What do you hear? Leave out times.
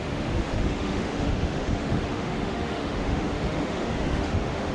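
Ocean surf breaking on the beach: a steady, even rush of wave noise, with wind buffeting the microphone in low gusts. A faint steady hum runs underneath.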